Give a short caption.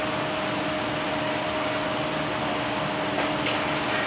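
Steady whirring hum of commercial kitchen fans, a convection oven's fan among them, with a low held drone.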